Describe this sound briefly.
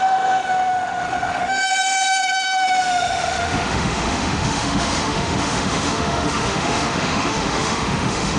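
An electric locomotive's horn sounds one long blast as the train approaches, dipping slightly in pitch as it passes.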